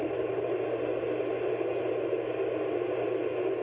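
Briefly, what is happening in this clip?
Steady hiss with a low hum underneath, unchanging throughout: the background noise of an old, narrow-band recording, with no other sound.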